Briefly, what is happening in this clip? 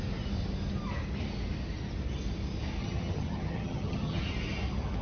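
Scattered bird calls and chirps in a walk-through aviary, over a steady low hum.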